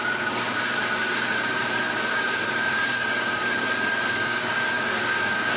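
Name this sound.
lathe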